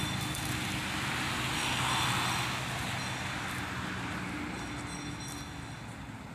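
A steady engine hum that swells to its loudest about two seconds in and then slowly fades, like a motor vehicle passing some way off.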